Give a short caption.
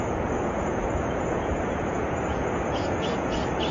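Waterfall rushing steadily.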